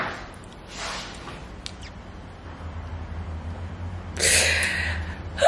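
A woman's breathy exhales and sniffles as she tears up: a few soft breaths, then a longer, louder one about four seconds in. A short rising vocal sound comes just before the end.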